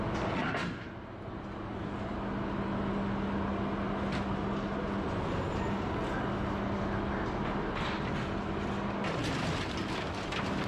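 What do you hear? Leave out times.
A heavy machine's engine runs steadily while scrap metal clatters and bangs.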